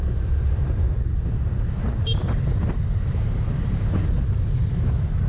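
Wind buffeting the microphone on a moving motorcycle, with the engine running underneath as a steady low rumble.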